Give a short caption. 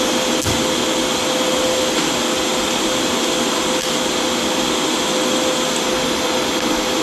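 TIG welding arc tacking a steel travel-limiter bracket.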